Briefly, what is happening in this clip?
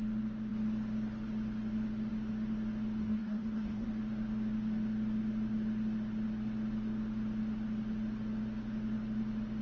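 Steady low machine hum: a few fixed tones, one of them strongest, with no change in pitch or level.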